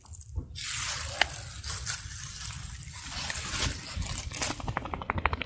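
Maltese shih tzu digging in dry sand with its front paws: rapid scratching and scraping of sand, ending in a quick run of strokes near the end.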